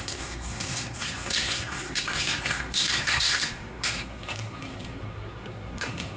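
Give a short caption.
Aerosol spray paint can hissing in many short bursts.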